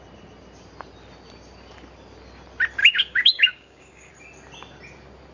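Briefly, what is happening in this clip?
Caged stripe-throated bulbul (merbah lekir) calling as a decoy.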